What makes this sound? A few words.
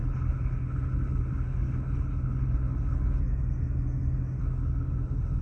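rumble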